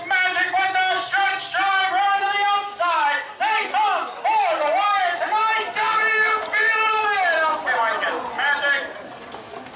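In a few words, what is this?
voice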